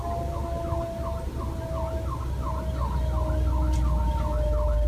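Emergency vehicle siren in a fast yelp, sweeping rapidly up and down about three times a second and growing louder, over a low rumble that builds toward the end.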